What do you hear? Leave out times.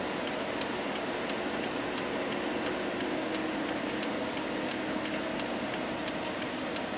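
Steady running noise of slow-moving vehicles on a downhill road: a low engine drone that wavers slightly in pitch, over tyre and road hiss, with a faint, even ticking throughout.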